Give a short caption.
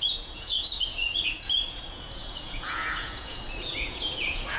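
Songbirds singing: a busy run of quick, high chirps and trills.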